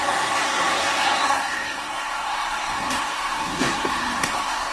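Hot-air heat gun blowing steadily with a hum and whine while heating a car headlight housing. It drops in level about two seconds in. A few faint clicks from handling the headlight's plastic parts follow.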